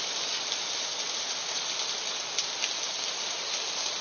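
Steady rain falling on a tent: an even hiss with a few faint ticks.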